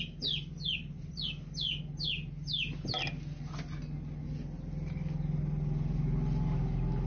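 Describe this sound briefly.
A metal ladle stirring thick curry in a steel kadai, with scraping and clicks against the pan.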